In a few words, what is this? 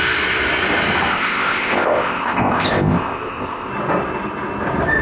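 train air brakes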